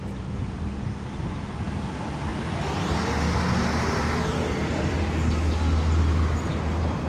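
Road traffic: a motor vehicle passes on the adjacent road, its tyre and engine noise swelling to a peak about three and a half seconds in and then fading, over a steady low engine rumble.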